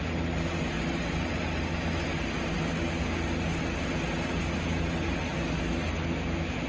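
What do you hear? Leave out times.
Butane torch lighter's jet flame burning steadily as it toasts and lights the foot of a cigar: an even rushing hiss, with a steady low hum underneath.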